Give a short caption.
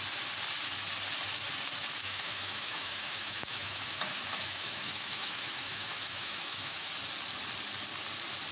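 Diced tomato, carrot and onion sizzling in oil in a frying pan while being stirred with a plastic spatula: a steady frying hiss.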